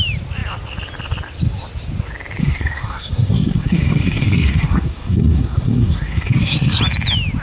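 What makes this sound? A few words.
rosefinch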